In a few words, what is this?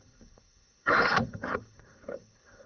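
footsteps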